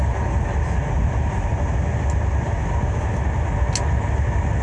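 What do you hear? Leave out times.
Steady running noise of a Thalys high-speed train heard inside a passenger car: a constant low rumble, with a few short clicks along the way.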